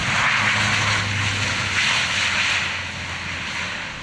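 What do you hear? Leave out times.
Bombardier DHC-8 Q400 turboprop coming in to land, its propellers giving a steady low drone under a thin high turbine whine.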